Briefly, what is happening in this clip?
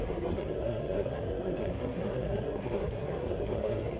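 Ultralight trike's engine and pusher propeller running steadily in cruising flight: an even drone with a steady hum, mixed with rushing wind.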